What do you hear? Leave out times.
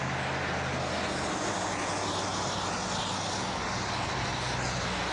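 A steady, low engine drone whose pitch shifts down a couple of times, over an even hiss.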